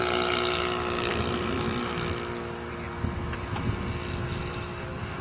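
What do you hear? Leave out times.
Radio-controlled model aircraft's glow engine converted to run on petrol, heard in flight.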